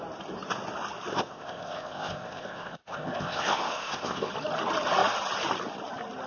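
Sloshing and splashing of muddy liquid in a stone tannery vat as a worker in waders treads and works hides in it, churning hardest in the second half. The sound cuts out for an instant about three seconds in.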